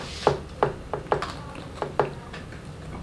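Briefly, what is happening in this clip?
Sharp, irregular clicks and taps of a spoon and dishes against ceramic and glass tableware during a meal.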